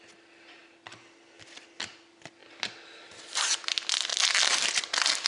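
A few light clicks of cards being handled, then, about three and a half seconds in, the foil wrapper of a hockey card pack crinkling and tearing loudly as it is ripped open.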